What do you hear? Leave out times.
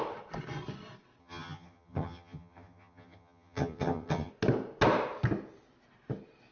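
Wooden bench parts fitted together by hand in a dry assembly: notched stretchers slid into the slotted legs and the seat board set on, with repeated sharp wood-on-wood knocks and clunks and some rubbing.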